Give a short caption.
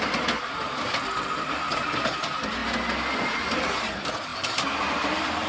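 Automated side-loader garbage truck running at the curb while its hydraulic arm lifts and empties a wheelie bin: steady engine noise with a faint hydraulic whine and a few knocks from the bin.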